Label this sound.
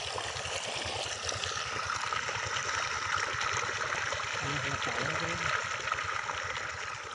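flowing water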